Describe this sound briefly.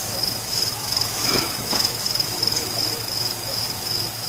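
Crickets chirping in a steady night chorus on one high pitch.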